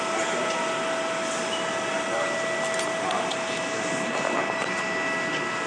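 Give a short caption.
Steady mechanical hum with a constant high whine.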